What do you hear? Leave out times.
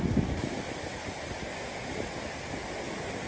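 Ocean surf breaking and washing up the sand at the waterline, a continuous hiss and rush of water.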